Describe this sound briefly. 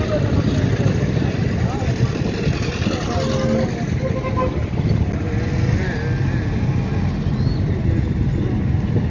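Steady road and engine rumble heard from inside a moving vehicle in busy street traffic, with indistinct voices in the background.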